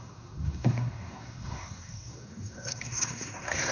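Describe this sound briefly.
Canoe paddling.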